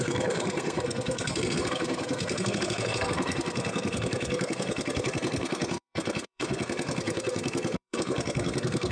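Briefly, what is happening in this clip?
Small fishing boat's engine running steadily as the boat moves through the water.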